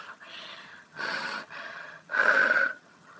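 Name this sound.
breathing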